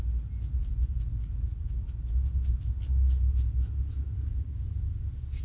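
Fingernails scratching and picking at a dry, flaking scalp between locs: a quick run of short, dry scratches at about five a second, then a pause and a single louder scratch near the end, over a steady low rumble.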